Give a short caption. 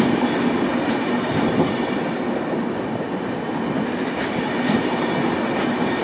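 Passenger coaches of a train hauled by an EP07 electric locomotive rolling past.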